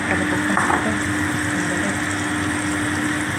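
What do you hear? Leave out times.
Diced beef sizzling steadily in olive oil in a frying pan.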